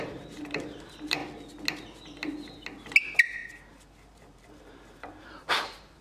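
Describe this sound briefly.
Stabilized maple burl blank twisted by hand on the steel threaded end of a bottle stopper mandrel.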